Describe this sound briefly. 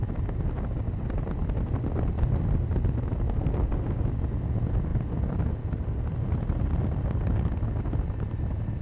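Wind buffeting the microphone over steady road and engine noise from a moving vehicle.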